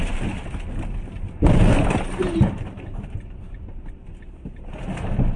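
A car collision: a sudden loud crunching impact about one and a half seconds in that dies away over the next second, with a smaller knock near the end.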